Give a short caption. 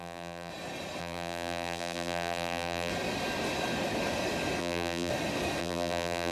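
Freight train rolling past the crossing: a steady rumble and clatter of wheels over the rails.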